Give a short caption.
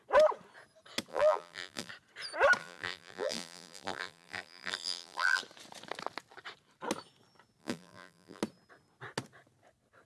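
Hunting dog barking in an agouti's burrow.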